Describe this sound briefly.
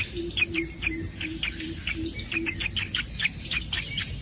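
Birds calling and chirping over a steady high-pitched insect drone.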